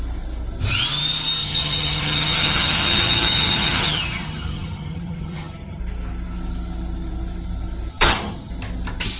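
Electric hand dryer in a train restroom starting up and blowing for about three seconds with a steady high whine, then winding down. The railcar's steady low hum runs underneath, and a single sharp knock comes near the end.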